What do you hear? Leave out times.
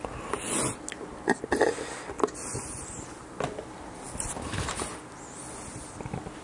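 Close-miked drinking of juice from a plastic cup: swallowing and mouth sounds.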